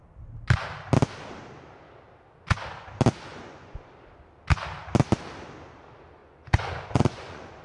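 Aerial firework shells going off in a display: sharp bangs in groups of two or three, about every two seconds, each trailing off in a long echo.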